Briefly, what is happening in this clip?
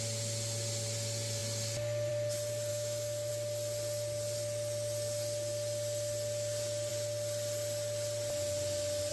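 Abrasive blast cabinet in use, the blast gun hissing steadily as it strips old paint from small model-truck parts, over a steady machine hum.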